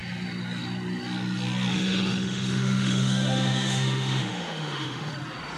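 A passing engine: a steady droning hum grows louder, peaks about three seconds in, then drops in pitch and fades away.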